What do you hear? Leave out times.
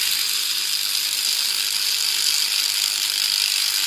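Battery electric toothbrush buzzing steadily while held against tomato flower clusters to shake loose their pollen, a common way of hand-pollinating tomatoes.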